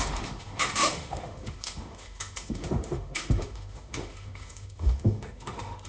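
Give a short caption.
Irregular rustling and crinkling with occasional light knocks, as of goods and their packaging being handled.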